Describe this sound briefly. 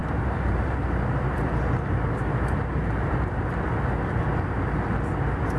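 Steady cabin noise of an Airbus A320 in cruise: a constant deep rush of airflow and jet engines, with no change in level.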